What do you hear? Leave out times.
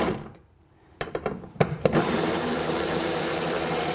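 Cordless power driver running a fastener into the truck's bed rail to mount a bedside rack: a few short trigger blips.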